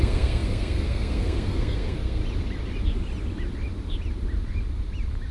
Morning on the coast, Sound of the waves, Bird call
Binaural recordings, Sony PCM D100+ Soundman OKM II